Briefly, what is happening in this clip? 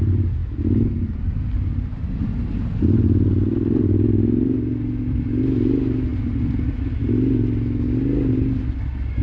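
Yamaha Ténéré 700's parallel-twin engine running under way, its note swelling and easing as the throttle opens and closes.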